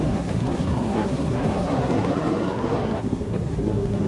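Steady wind buffeting the microphone on a moving motorboat, over the boat's engine and water against the hull.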